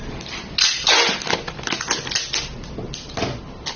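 Clear packing tape being picked loose and pulled off its roll: a series of short crackling rips.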